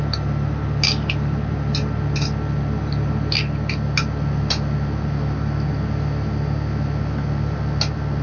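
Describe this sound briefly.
Clicks, taps and scrapes of stainless utensils on a steel ice-cream cold plate: a spatula scraping up ice cream rolls, a glass cup set down on the plate, and tongs tapping as the rolls are lifted into the glass.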